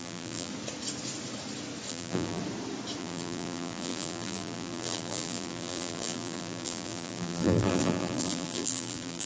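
Scissors snipping through paper in short, irregular, faint cuts, with one louder bump about seven and a half seconds in.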